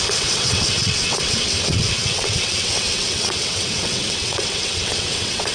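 Footsteps of someone walking at a steady pace, about two steps a second, heard as light regular clicks over a steady high hiss and an irregular low rumble.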